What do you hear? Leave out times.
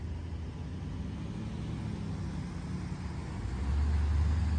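Pickup truck towing a boat trailer.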